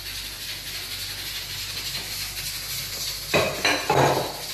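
Steady hiss, then two or three sharp clacks of crockery on the counter about three and a half seconds in.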